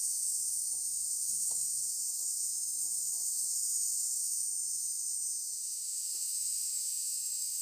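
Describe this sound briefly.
Chorus of cicadas, a steady high-pitched drone.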